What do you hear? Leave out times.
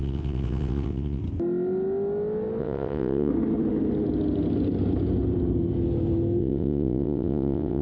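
Honda CBR650R's inline-four engine pulling away from a standstill and accelerating hard through the gears.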